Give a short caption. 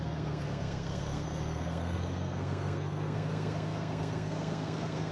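Ford 641 tractor's four-cylinder engine running steadily on wood gas while the tractor drives along.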